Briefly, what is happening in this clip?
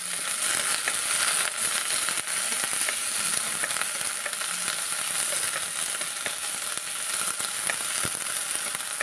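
Green chillies, curry leaves, mint, coriander and garlic frying in hot oil in a metal kadai: a steady sizzle with scattered small pops, and the scrape of a wooden spatula stirring them.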